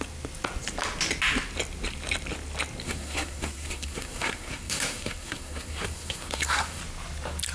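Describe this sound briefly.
Close-miked chewing and biting of a mouthful of rice, with small crunches and mouth clicks and the odd tap of a fork in a plastic takeaway container. The rice is firm and undercooked, which the eater calls hard and half raw.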